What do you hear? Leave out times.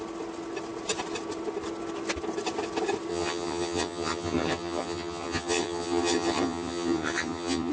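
Induction cooktop humming steadily while idli fries.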